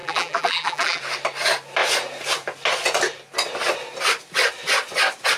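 Stainless-steel boilie gun being handled and worked by hand: a run of short rasping, rubbing strokes, about two a second. A faint low hum stops about three seconds in.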